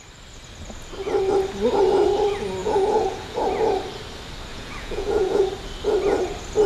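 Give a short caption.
Rainforest wildlife ambience fading in: an animal gives short, low, barking calls in repeated bouts, over a steady high insect hiss and a few faint bird chirps.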